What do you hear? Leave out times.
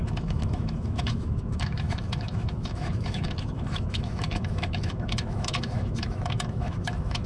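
Light, irregular metal clicking as a 10 mm hex bolt with a washer is turned out by hand from an aluminium cover bracket in a 2005 Toyota Prius engine bay.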